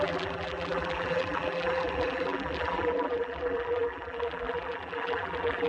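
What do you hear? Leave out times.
Boeing 777-300ER's GE90 turbofan engines on final approach.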